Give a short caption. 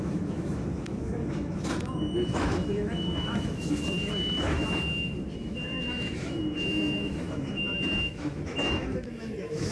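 Bombardier Flexity Outlook tram standing at a stop.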